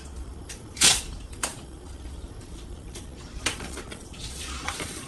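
Lawry's seasoned salt shaker being shaken over meat: a few short, separate shakes and taps, the loudest about a second in, over a low steady hum.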